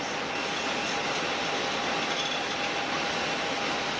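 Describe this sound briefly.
Airbus A320-216's CFM56 jet engines during landing: a loud, steady jet noise with a thin whine through the flare, touchdown and rollout.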